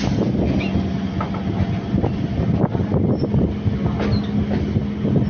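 Kolkata suburban electric local train running at speed, heard from an open doorway of the coach. The coach rumbles and rattles, the wheels click repeatedly over the rails, and a steady low hum runs underneath.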